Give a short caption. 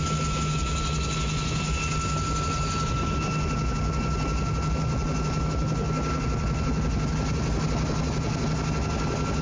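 Bell 47 helicopter in flight, heard from inside its bubble cabin: its engine and rotor make a loud, steady hum with a thin, steady high whine.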